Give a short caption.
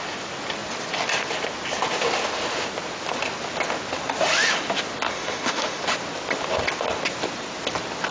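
A cloth print being pressed edge-first into the groove of an aluminium light-box frame by hand: irregular rustling of the fabric with many small, sharp clicks and scrapes.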